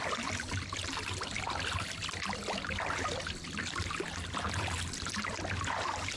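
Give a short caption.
Kayak paddling: water splashing and dripping off the paddle blades in many short, irregular splashes, over a steady low rumble.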